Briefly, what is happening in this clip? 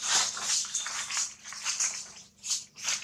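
Dry fallen leaves rustling and crackling irregularly under macaques walking and shuffling about on the leaf litter.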